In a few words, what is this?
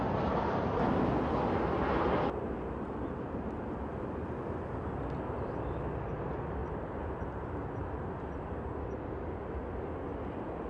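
jet engine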